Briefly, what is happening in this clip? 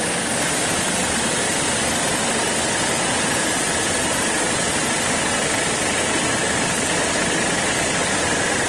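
Automatic brush-type commercial vegetable washing machine running: a steady, loud mechanical noise with a few faint steady whines over it.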